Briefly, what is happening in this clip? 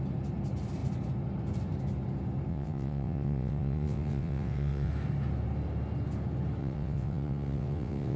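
Scania OmniLink city bus heard from inside the passenger cabin while driving: a steady drone of engine and road noise, with a faint whine that rises and later falls in pitch.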